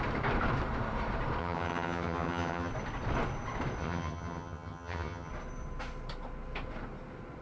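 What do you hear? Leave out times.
Solaris Urbino 18 articulated city bus under way, heard from inside: a steady low rumble from the engine and drivetrain, whose pitch rises and falls with speed.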